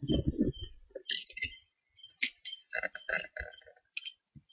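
A handful of sharp clicks and light knocks at uneven intervals, with a low rumble in the first second.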